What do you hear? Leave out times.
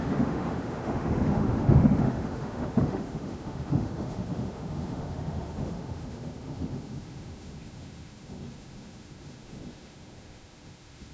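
Thunderstorm.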